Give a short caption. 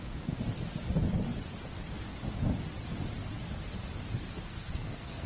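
Torrential thunderstorm rain pouring down with strong wind: a dense, steady rush of rain.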